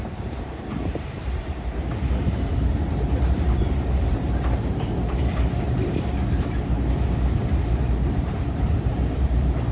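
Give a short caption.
A freight train led by a GE ES44AC-H diesel locomotive rolls across a low wooden trestle bridge.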